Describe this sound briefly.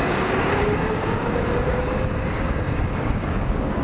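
Electric go-kart being driven hard around the track: the motor's whine rises and falls in pitch with speed through the straights and corners, over a steady rumble.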